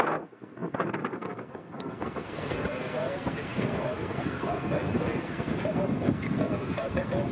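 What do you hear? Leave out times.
Wind buffeting the microphone over the steady rumble of jet airliners taxiing.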